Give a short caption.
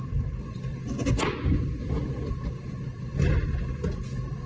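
Kitchen knife cutting through peeled potatoes and knocking on the cutting board: a few sharp knocks spread apart.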